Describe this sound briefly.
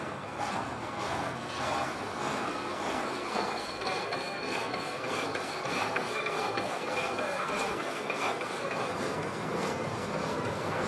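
Power hacksaw cutting through a round steel bar under coolant, the blade rasping steadily back and forth against the metal.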